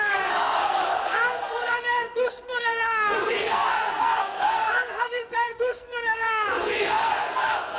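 A man's voice chanting in a sung, wavering tune into microphones, with long held notes broken by short pauses.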